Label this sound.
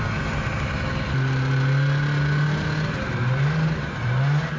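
snowmobile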